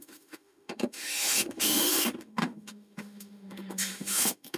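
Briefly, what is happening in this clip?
Cordless 18 V drill-driver driving screws into a wooden frame joint. A few light clicks of handling come first.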